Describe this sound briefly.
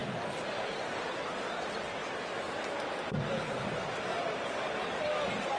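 Steel-tip darts thudding into a bristle dartboard.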